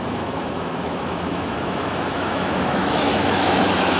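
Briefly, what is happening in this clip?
Low-floor electric trams running on street track, with road traffic and wind noise around them.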